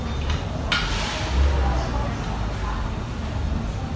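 A woman drinking from a mug, faint: a short click about a second in, followed by a soft noisy sip.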